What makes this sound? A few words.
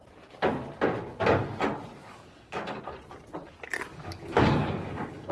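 goat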